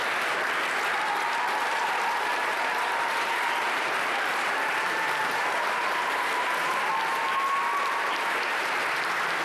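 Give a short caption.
Audience applauding: dense, steady clapping that holds at an even level throughout.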